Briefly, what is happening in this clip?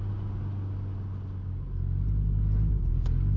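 Turbocharged 1.8-litre four-cylinder engine of a Mk2 Golf GTI driving.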